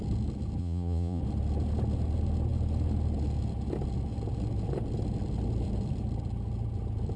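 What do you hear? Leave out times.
Cessna 150's Continental O-200 four-cylinder engine and propeller, heard from inside the cockpit, running at low power with a couple of small changes in engine speed.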